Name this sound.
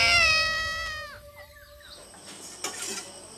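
cry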